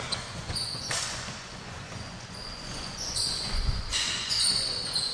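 Basketballs being dribbled on a hardwood gym floor, a steady run of bounces, with short, high sneaker squeaks now and then, loudest about three and a half seconds in.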